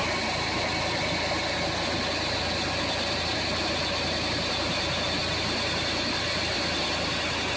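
Fiat 480 tractor's diesel engine running steadily, turning a tubewell pump by belt, mixed with water gushing from the discharge pipe into the tank and channel.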